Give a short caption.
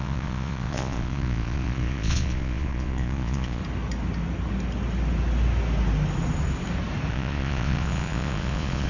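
Road traffic passing close by.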